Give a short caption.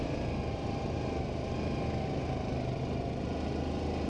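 Yamaha Kodiak 700 ATV's single-cylinder engine running under way on a dirt trail: a steady drone whose pitch rises and falls a few times with the throttle.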